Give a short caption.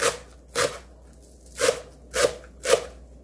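Chef's knife chopping green onions on a wooden cutting board.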